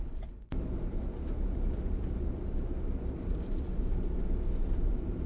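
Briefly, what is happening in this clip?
A car driving, its engine and road noise a steady low rumble heard from inside the cabin.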